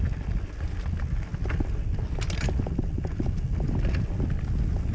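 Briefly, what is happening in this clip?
Mountain bike riding fast over a rough dirt trail: wind buffeting the microphone in a steady loud rumble, with frequent rattles and knocks from the bike jolting over bumps.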